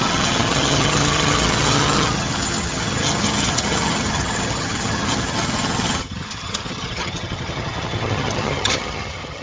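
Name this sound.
motorcycle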